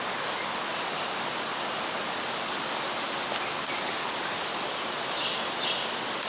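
Steady, even hiss of outdoor background noise, with a short click about four seconds in and a few sharp clicks near the end.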